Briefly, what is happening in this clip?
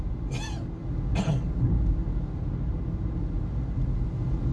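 Steady low road-and-engine rumble heard inside the cabin of a moving car.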